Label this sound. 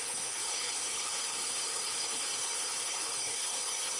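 carpet extractor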